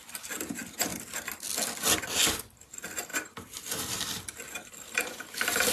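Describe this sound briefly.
Screwdriver turning out small screws from an old soldering iron's wooden handle, with clicks and small knocks of the metal parts being handled.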